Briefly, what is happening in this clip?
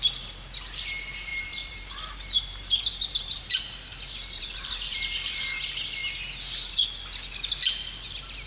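Several wild birds singing at once, faint: a mix of chirps and trills.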